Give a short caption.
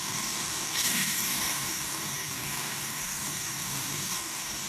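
Vertical band saw running and cutting through timber: a steady hissing rasp of the blade in the wood, with brief louder surges several times.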